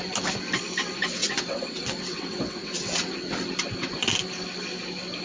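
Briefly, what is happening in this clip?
Irregular sharp clicks and knocks of a kitchen knife and garlic cloves against a chopping board as garlic is peeled and cut.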